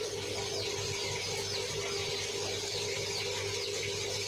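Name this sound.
bird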